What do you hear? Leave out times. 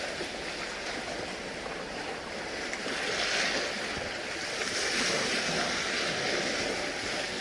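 Small waves from a calm sea washing gently onto the shore.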